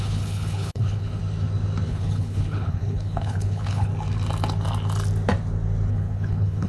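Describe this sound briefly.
Kitchen batter-preparation sounds over a steady low hum.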